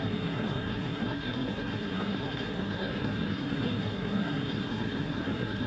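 A catamaran's twin marine engines running steadily while being worked on the gear and throttle levers to manoeuvre the boat off a fouled anchor.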